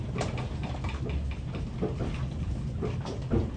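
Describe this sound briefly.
Inside a moving passenger railway carriage: a steady low rumble with irregular knocks and rattles.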